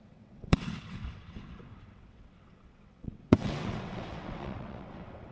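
Two aerial firework shells bursting: a sharp bang about half a second in and a louder one near the middle, each followed by a long rumbling echo that slowly fades. A softer thump comes just before the second bang.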